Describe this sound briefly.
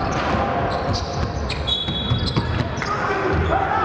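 A basketball bouncing on a hardwood court with sharp knocks, short high sneaker squeaks, and voices calling out in the hall.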